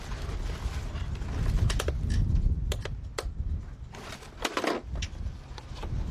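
Plastic trim pry tool levering at the plastic housing of a 2018 Nissan Altima door mirror: sharp plastic clicks, a few single ones and then a quick cluster about five seconds in, as tight snap-in clips are forced. A low rumble runs underneath.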